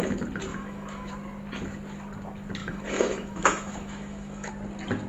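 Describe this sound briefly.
Hands mixing and scooping water-soaked rice (pakhala bhata) in steel bowls: scattered soft wet squelches and light clicks of fingers against the bowls, over a steady low hum.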